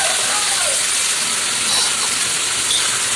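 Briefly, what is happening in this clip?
Thinly sliced onions sizzling in hot oil in a kadai, a steady hiss, just after being added to the pan.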